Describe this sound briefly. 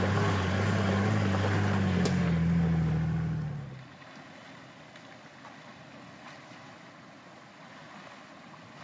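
An off-road 4x4's engine running hard.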